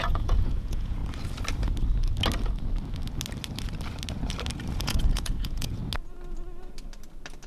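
Small campfire of dry sticks crackling and popping, with sticks clattering as they are laid on, over a low rumble. About six seconds in the rumble and crackling stop suddenly, leaving a faint buzz.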